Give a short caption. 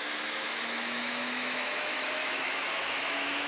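FPV F6 ute's turbocharged 4.0-litre inline-six doing a full-throttle pull on a chassis dyno.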